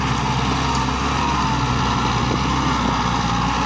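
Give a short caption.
Compact diesel tractor engine running steadily as it tills a wet rice field.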